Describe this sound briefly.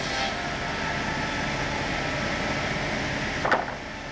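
Industrial woodworking saw running steadily and cutting timber.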